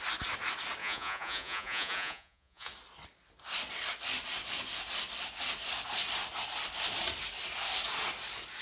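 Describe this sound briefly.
Wooden door frame being sanded by hand with sandpaper in quick back-and-forth strokes, with a few short pauses; the frame is being prepared for painting.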